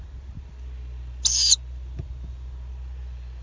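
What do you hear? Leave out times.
Ural owl chicks peeping.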